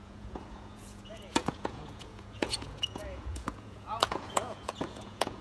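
Tennis balls struck by rackets and bouncing on a hard court: a run of about a dozen sharp pops, irregularly spaced, starting about a second in.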